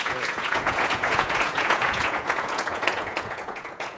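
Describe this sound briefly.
Audience applauding.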